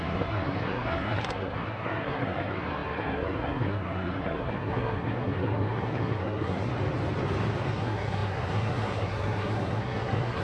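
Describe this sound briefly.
F-15E Strike Eagle fighter jets taking off in afterburner: loud, steady jet engine noise with a deep low rumble.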